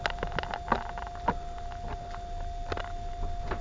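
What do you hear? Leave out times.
Handling noise from a small camera being picked up and moved.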